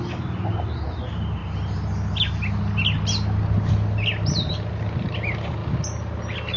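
Songbirds chirping in the trees, many short quick notes scattered throughout, over a steady low rumble.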